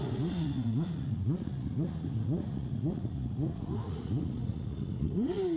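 Several motorcycles passing at low speed, engines revving up and down over and over as the riders blip their throttles, with two sharper revs near the end.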